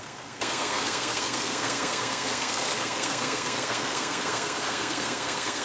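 Heavy rain pouring steadily, suddenly louder about half a second in.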